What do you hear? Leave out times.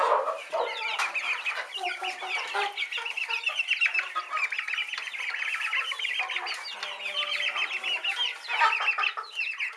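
A flock of young chickens calling all together, many short overlapping calls.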